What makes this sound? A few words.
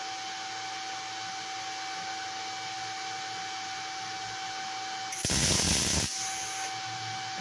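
MIG welder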